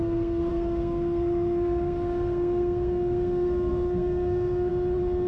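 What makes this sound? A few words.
motorcycle engine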